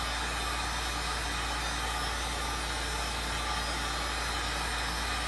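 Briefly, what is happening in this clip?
Heat gun running steadily on its low setting: an even rush of blown air over a low hum.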